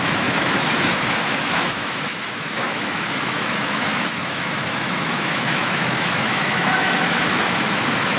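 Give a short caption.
Refrigerator recycling plant machinery running.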